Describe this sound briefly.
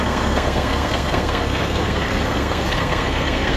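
Scania 143 500's V8 diesel engine revved.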